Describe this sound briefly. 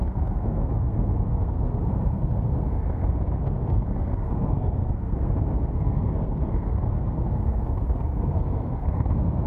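Steady wind rush and buffeting on the microphone of a camera flying with a paraglider, a loud low rumble with no engine tone in it.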